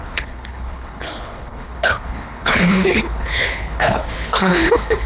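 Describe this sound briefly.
A few sharp clicks of plastic shot glasses being set down.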